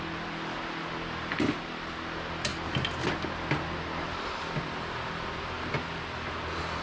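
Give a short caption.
Hard clinks and knocks of metal motorcycle fork parts and an adjustable wrench being handled.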